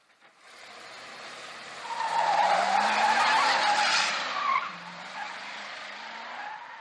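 A 1970s Chevrolet Camaro's engine revs up as the car comes on. Then its tyres squeal loudly for about two seconds as it slides sideways through a curve, and the engine runs on more quietly as it pulls away.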